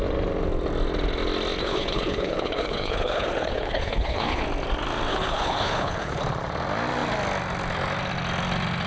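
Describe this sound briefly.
Engine of a paramotor with a small ducted fan, running in flight, its pitch repeatedly rising and falling. It is higher-pitched than a conventional paramotor because the fan turns at higher revolutions.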